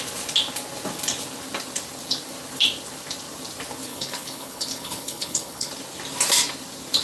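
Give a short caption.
Breaded rice balls (arancini) shallow-frying in hot oil, giving faint, irregular crackling pops.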